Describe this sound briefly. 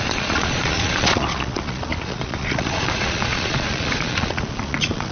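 Hooves of a miniature horse trotting on asphalt while pulling a light cart: a run of quick, irregular clicks.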